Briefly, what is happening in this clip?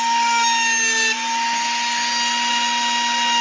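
Flex-shaft rotary tool running at a steady high whine, its small cone-shaped diamond bit grinding into wood. The grinding comes and goes as the bit is pressed to the wood and lifted off.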